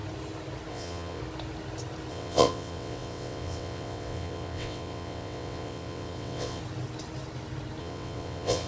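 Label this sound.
kitchenware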